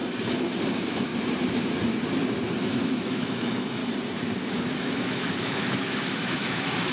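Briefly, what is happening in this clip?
Steam locomotive working a passenger train past at close range.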